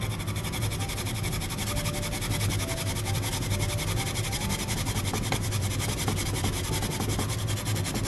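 Daikon radish being grated on a hand grater: rapid, even rasping strokes that keep on without a break.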